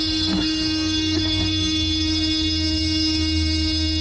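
Dashboard warning buzzer of a 1987 Mercedes 300TD turbodiesel sounding one steady, unbroken buzzing tone as the ignition is switched on. The cold engine is not yet running. A few faint clicks come in the first second and a half.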